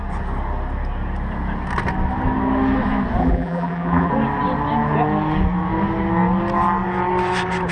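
A car door latch clicks open just after the start, then car engines run steadily, their pitch rising and falling a few times.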